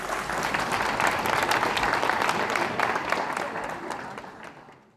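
Audience applauding, many hands clapping together, fading out about four and a half seconds in.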